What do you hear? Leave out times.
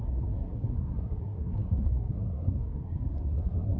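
Steady low rumble of a car driving on a snow-covered road, its engine and tyre noise heard from inside the cabin.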